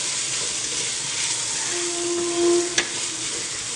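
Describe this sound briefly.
Beef masala with onions and green chillies sizzling in an aluminium pressure-cooker pot while it is stirred with a wooden spatula.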